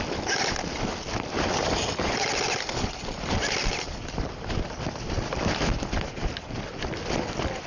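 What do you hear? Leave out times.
A body-worn camera jolting and rubbing as the wearer runs: heavy footfalls, with airsoft gear and clothing rattling and brushing against the microphone in irregular clattering spells.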